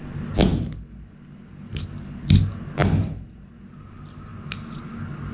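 Hammer blows on a plastic fitness band lying on a wooden block: one sharp strike, then two more in quick succession about two seconds in, each with a short thud. The band's hard case is holding and not yet breaking.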